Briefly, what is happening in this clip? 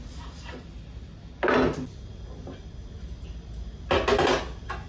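Parts of a white metal IKEA Variera shelf insert knocking and clattering against each other and the table as the frame is fitted onto the perforated shelf panel.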